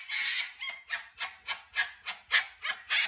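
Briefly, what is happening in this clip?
Red fox calling while being rubbed: a drawn-out wavering cry.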